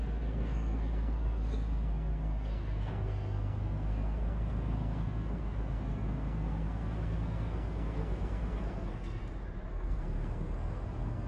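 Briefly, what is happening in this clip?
Steady low rumble of motor traffic.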